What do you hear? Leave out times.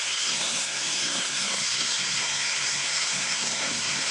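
Handheld angle grinder with a flap disc grinding the steel blade of a machete.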